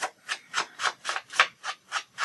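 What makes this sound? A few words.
ink blending tool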